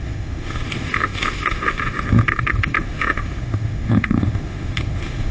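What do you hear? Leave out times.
Skis sliding and carving on packed snow during a downhill run, with frequent sharp clicks and knocks throughout.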